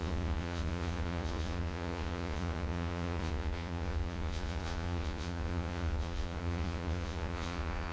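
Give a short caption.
Inside a moving city bus: the diesel engine running, with the body and fittings rattling and clattering over the road and tyres on a wet street.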